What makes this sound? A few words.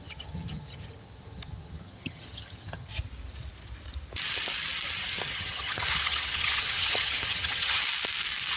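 wok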